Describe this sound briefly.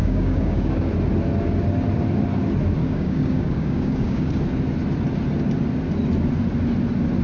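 Scania K230UB bus's nine-litre five-cylinder diesel engine running under way, heard from inside the passenger cabin as a steady low drone with a faint whine and road noise.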